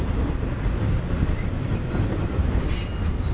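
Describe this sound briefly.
Double-stack container train's well cars rolling past, a continuous rumble of steel wheels on the rails with short high wheel squeals.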